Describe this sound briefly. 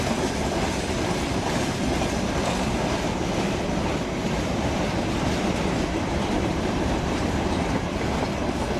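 Freight train wagons rolling past close by: a steady, loud rumble of steel wheels on rail, with repeated clatter as the wheels cross the rail joints.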